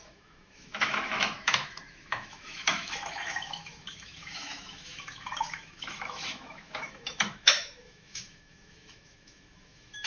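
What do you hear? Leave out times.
A manual lever-arm citrus juicer is loaded and worked with sweet lime halves. Its metal cone and cup and a strainer bowl clatter and knock, and juice trickles into a cup. The handling comes in three spells.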